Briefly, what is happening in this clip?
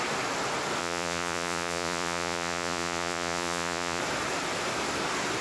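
Heavy rain pouring down steadily: a dense, even hiss that does not let up.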